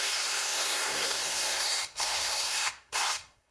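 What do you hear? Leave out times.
Air-fed underbody gun spraying Dinitrol ML cavity wax through a cavity lance inside a chassis cross member.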